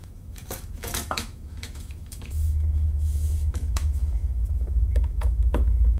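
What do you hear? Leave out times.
Lenovo ThinkPad T470s bottom cover being pressed back into place by hand, with a scatter of light clicks and snaps as its edges seat.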